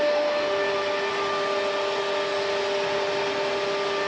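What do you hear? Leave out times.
Nesting CNC router running, with its suction and dust extraction: a steady whir of fans and motors carrying several steady whining tones.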